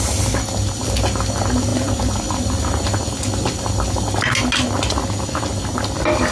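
A pot of chicken and mung bean soup bubbling steadily at a simmer, a continuous fizz of small pops. A couple of sharp metallic clinks, like a utensil against the stainless steel pot, come about four and a half seconds in, with another knock near the end.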